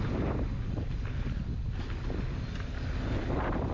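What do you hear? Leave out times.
Wind buffeting the microphone over the rumble of a mountain bike's tyres on a dirt trail, with many quick rattles and knocks from the bike.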